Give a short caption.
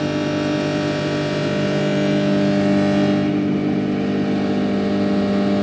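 Microwave oven running with a bag of popcorn inside: a steady electrical hum that swells and eases slightly, with no pops yet because the kernels have not started to pop.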